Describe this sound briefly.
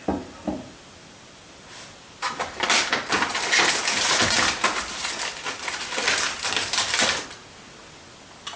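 Two light knocks on a wooden table.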